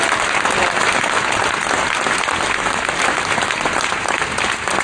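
Crowd applauding: many people clapping in quick, dense, irregular claps.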